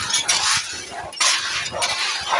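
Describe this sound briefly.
Loose white gravel being scooped with a mason's trowel and spread by hand, the stones clattering and clinking against each other and the steel blade in repeated rattles.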